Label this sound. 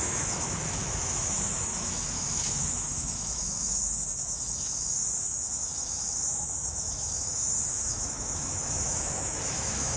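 insects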